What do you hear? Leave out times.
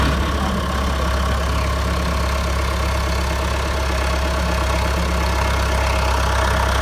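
YTO tractor's diesel engine running steadily as the tractor pushes a load of soil with its front dozer blade.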